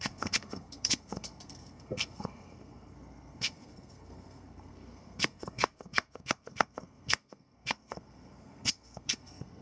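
Rubber air blower bulb squeezed again and again, giving short sharp puffs of air to blow dust out of a camera's lens housing. There are a few scattered puffs, then a fast run of them about halfway through, and a couple more near the end.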